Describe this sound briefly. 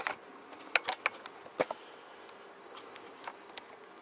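Handling noise of a camera being set back onto a tripod.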